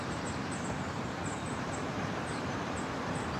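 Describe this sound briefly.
Shallow river flowing steadily over a stony bed.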